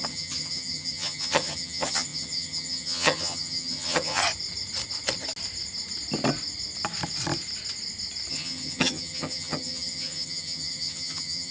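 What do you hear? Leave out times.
Cleaver chopping on a wooden chopping block.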